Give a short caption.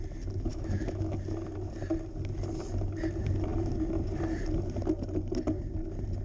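Steady wind rumble and tyre and drivetrain noise from a cyclocross bike ridden along a muddy track, heard through a bike- or rider-mounted action camera.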